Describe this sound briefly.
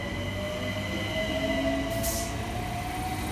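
London Overground Class 378 Electrostar electric train accelerating, its traction motor whine rising steadily in pitch over a steady high-pitched whine and low rumble.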